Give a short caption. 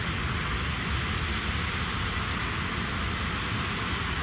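Jet airliner engines at high power on takeoff, a steady loud roar and hiss that slowly fades.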